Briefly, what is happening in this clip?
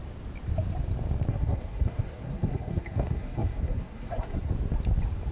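Underwater sound of shallow sea water surging over rocks and sand: a low, uneven rumble that swells and fades, with scattered small clicks and short bubbly blips.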